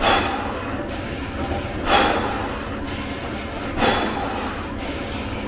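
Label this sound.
breathing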